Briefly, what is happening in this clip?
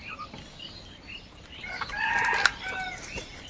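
House crows cawing, several short calls coming one after another.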